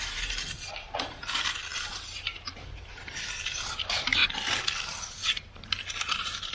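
A hand-held blade scraping stripper-softened oil paint off a plaster ceiling cornice, in a run of short, irregular strokes as the paint lifts away in wrinkled sheets.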